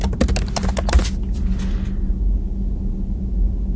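Computer keyboard typing: a quick run of keystrokes over the first second and a half, a few more by about two seconds in, then only a faint steady hum.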